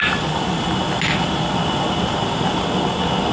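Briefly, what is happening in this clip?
Spicy skate stew simmering in a stainless steel pot.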